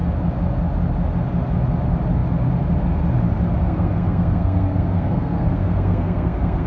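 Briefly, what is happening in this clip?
Diesel engines of Utah Railway EMD GP38-3-led locomotives running with a steady low drone.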